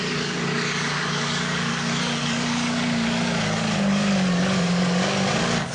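1997 Ford pickup's diesel engine running flat out as it drags a pulling sled, a steady loud drone that sags slightly in pitch about two-thirds through under the load, then cuts off suddenly near the end as the pull finishes.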